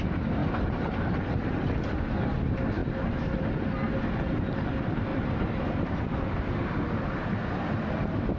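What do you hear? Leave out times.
Konstal 102Na articulated tram running along the track, heard from aboard: a steady loud rumble of wheels and running gear with frequent rattles and clicks.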